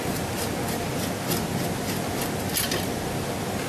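Hand screwdriver with a SpikeBit bit turning a stripped Phillips screw out of a camera body: a few faint short clicks, the loudest a little under three seconds in, over a steady hiss.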